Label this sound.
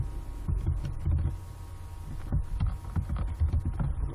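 keyboard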